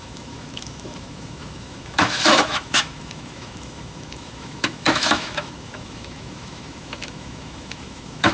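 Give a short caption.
Metal spoon scooping pan juices from a foil roasting pan and spooning them over Cornish hens while basting.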